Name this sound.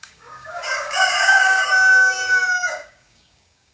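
rooster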